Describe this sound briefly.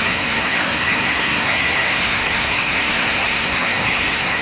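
Large sawmill band saw running steadily as it cuts through a slab of trembesi (rain tree) wood, a continuous machine noise with a steady high hum.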